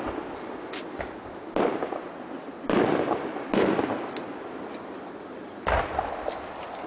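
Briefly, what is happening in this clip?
Fireworks display.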